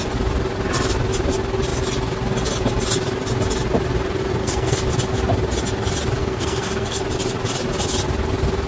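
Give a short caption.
Felt-tip permanent marker writing on paper: a run of short scratchy strokes, one per letter stroke, over a faint steady hum.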